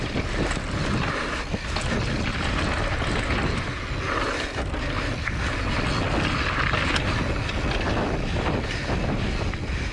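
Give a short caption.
Mountain bike rolling fast down a dirt singletrack: wind buffets the action camera's microphone in a steady low rumble, with tyres crunching over loose dirt and stones and frequent small rattles and knocks from the bike.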